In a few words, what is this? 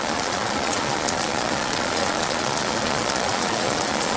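rain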